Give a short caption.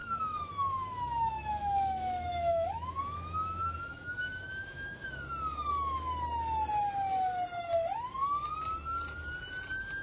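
Ambulance siren sounding a wail.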